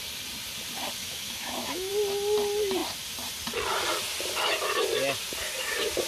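Chopped carrot, pumpkin and scallion sizzling as they fry in butter in an aluminium pot over a wood fire. From about three and a half seconds in, a metal spoon stirs them, scraping against the pot.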